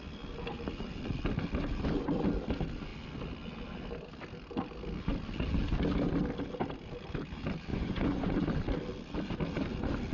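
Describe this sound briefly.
Propain Tyee downhill mountain bike ridden down a dirt trail: continuous tyre noise over dirt, roots and stones, with knocks and rattles from the bike over bumps.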